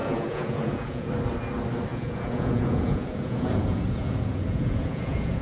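Steady, fluctuating low rumble of outdoor noise, with a brief high hiss a little under halfway through.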